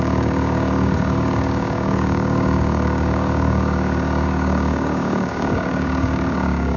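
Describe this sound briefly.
Small outboard boat motor running steadily under way.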